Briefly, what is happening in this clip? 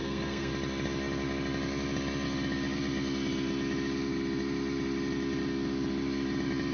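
Small two-stroke engine of a TD40/FD40 brushcutter running steadily at a raised idle, about half throttle, during break-in of its new piston and cylinder block set.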